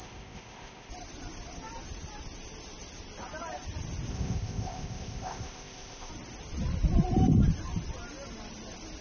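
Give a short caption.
A continuous high-pitched chirring chorus of crickets in a summer night. Low rumbles break through it.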